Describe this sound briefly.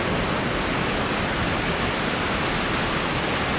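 Ocean surf breaking and washing up the beach, with wind buffeting the microphone.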